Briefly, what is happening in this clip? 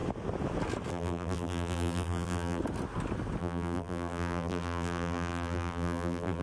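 Wind buffeting the microphone: a steady, dense rushing noise that is heaviest in the low end, with a few faint brief clicks.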